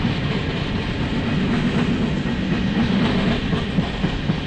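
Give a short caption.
A GE diesel locomotive running mid-train as a distributed power unit passes with its engine drumming.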